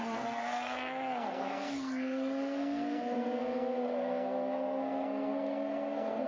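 Audi RS3 and a motorcycle accelerating hard away from the start line in a race, engine notes climbing and then dropping back at each upshift, several times over.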